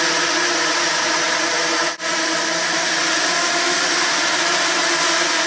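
Steady, dense buzzing whine of a swarm of KMel Robotics nano quadrotors flying together, many small propellers at once. The sound dips for an instant about two seconds in.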